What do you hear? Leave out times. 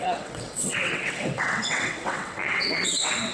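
Indistinct voices in a large echoing sports hall, with sharp clicks of table tennis balls striking tables and bats scattered throughout.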